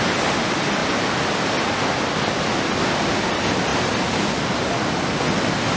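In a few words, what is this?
storm noise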